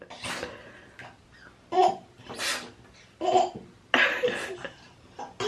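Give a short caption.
A baby laughing in bursts.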